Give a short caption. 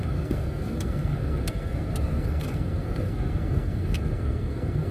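Car running slowly over brick paving, heard from inside the cabin: a steady low tyre and road rumble with scattered sharp ticks and rattles.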